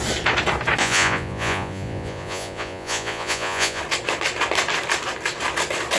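Scissors cutting through a sheet of paper: an uneven run of quick, crisp snips and paper rustle, with one sharper snip about a second in.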